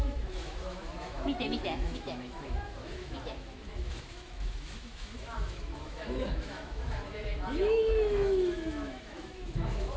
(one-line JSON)
{"title": "masumoto - inside castle - masumoto - inside castle 02", "date": "2010-07-26 09:28:00", "description": "atmosphere inside the wooden castle. peoples bare feet on the wooden ground and the sound of plastic bags where they carry their shoes while talking\ninternational city scapes - social ambiences", "latitude": "36.24", "longitude": "137.97", "altitude": "597", "timezone": "Asia/Tokyo"}